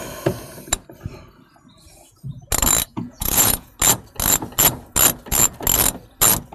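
Hand socket ratchet on a long-reach 10 mm socket and extension, clicking in quick back-and-forth strokes, about two to three a second, starting about two and a half seconds in, as it undoes the bottom bolt of a car's rear light cluster.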